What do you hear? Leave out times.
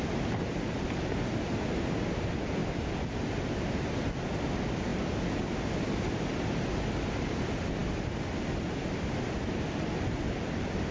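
Steady rushing of river water pouring over waterfalls and rapids, with wind buffeting the microphone.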